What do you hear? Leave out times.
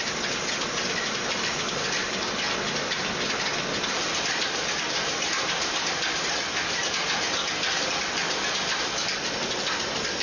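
Woodturning lathe running steadily with a wooden spinning top being polished on it by hand, a steady rushing sound.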